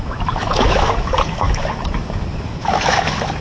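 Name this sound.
water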